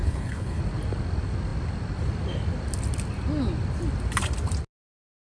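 Steady rush of a fast-flowing stream, with a few small splashes or knocks near the end. The sound cuts off abruptly about four and a half seconds in.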